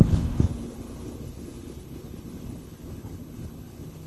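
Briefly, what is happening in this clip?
Steady hum inside a moving lift car.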